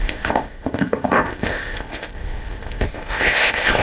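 Cardboard filament box being cut and torn open by hand: a run of scattered clicks, scrapes and short tearing and crinkling noises from the packaging.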